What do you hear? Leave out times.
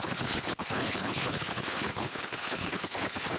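Compressed-air blow gun blasting a freshly washed motorcycle cylinder head.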